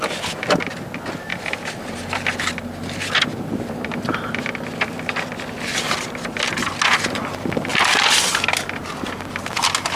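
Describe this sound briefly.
Irregular clicks and rattles from a utility vehicle jolting along a rough dirt track.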